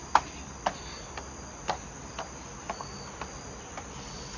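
Footsteps climbing wooden stair steps, about two a second, over a steady high-pitched drone of insects.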